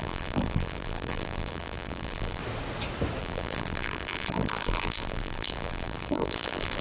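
Rustling and scattered light knocks from a person moving about and handling objects in a wooden shed, with a burst of rustling about two thirds of the way through.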